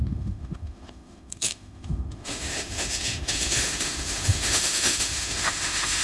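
Aluminium foil being pulled off its roll and crinkling: a steady high rustle that starts about two seconds in, after one sharp click.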